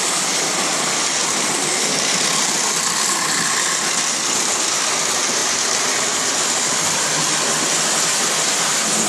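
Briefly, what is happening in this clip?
Lionel O-gauge model trains running on the layout: a steady whir and hiss from the motors and wheels on the three-rail track, at an even level.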